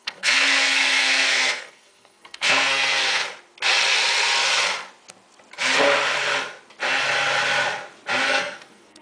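Hand-held immersion blender pureeing whole canned tomatoes in a bowl, run in about six short bursts of a second or so each with brief pauses between.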